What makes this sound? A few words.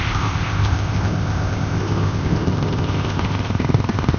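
motorcycle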